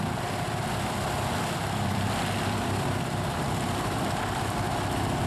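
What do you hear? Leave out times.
Tractor engine under load driving a front-mounted forestry mulcher, whose rotor grinds poplar trunks, branches and soil into the ground. It makes a loud, continuous, unbroken roar with a steady whine over it.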